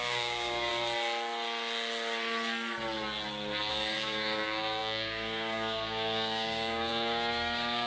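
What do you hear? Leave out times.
Large-scale Extra 300 RC aerobatic plane's DLE 130cc twin-cylinder two-stroke gas engine and propeller running in flight.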